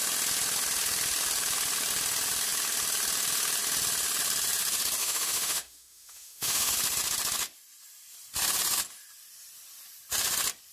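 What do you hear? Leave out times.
Impact wrench hammering on the crankshaft pulley bolt of an Isuzu 4HF1 diesel engine.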